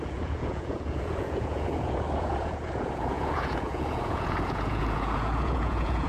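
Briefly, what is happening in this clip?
1990 International flatbed truck's engine pulling away and driving off.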